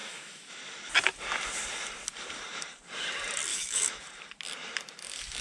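Fishing reel being worked by hand: its gears rasp and click as the handle turns, with a few sharp clicks, the loudest about a second in.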